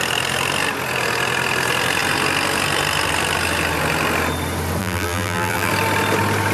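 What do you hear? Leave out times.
Dump truck engine running steadily.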